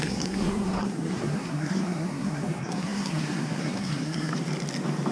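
Small waves lapping against a kayak's hull, with wind on the microphone, as a steady wash of water and wind noise.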